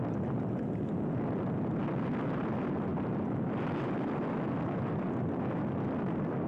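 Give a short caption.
Loud, steady wind rush on the microphone mixed with the running of the motorcycle carrying the camera.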